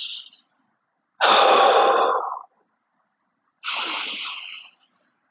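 A man breathing audibly in and out through the mouth in slow, deliberate breaths while holding an exercise pose. There are three breaths, each about a second long, with short silent pauses between them.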